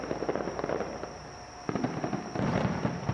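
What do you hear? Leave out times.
Aerial fireworks shells bursting.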